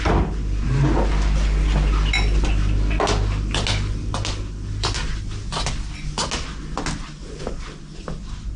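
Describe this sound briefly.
Footsteps and handling knocks from a handheld camera carried through rooms.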